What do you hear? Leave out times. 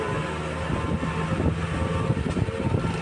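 A vehicle's engine and tyre noise as it drives through a road tunnel: a steady, loud drone with low engine tones.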